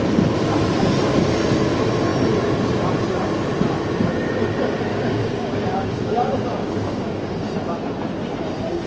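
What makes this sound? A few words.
train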